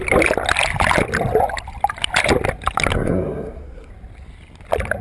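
Water splashing and gurgling around an action camera that dips under the surface while a swimmer thrashes in panic. Dense, irregular splashes and knocks for about three seconds, then calmer, with another splash near the end.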